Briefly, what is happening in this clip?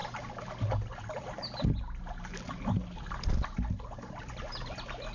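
Birds, including a blue jay and a downy woodpecker, foraging in seed and peanut shells right at the microphone: a dense crackle of pecking and seed and shell bits rattling, with low knocks and a few short high chirps.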